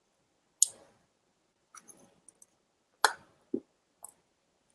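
A handful of sharp, irregular clicks and one duller knock over silence; the loudest click comes about a second in and another just after three seconds.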